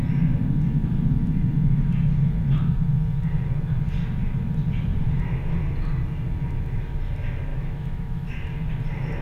Utena, Lithuania, fence/wind
warehouse fence. contact microphone + electromagnetic antenna.
1 November, 17:20